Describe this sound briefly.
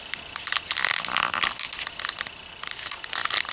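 Handling noise: scratchy rustling and many small clicks as hands turn and bend the legs of a 1/6 scale action figure with faux-fur boots.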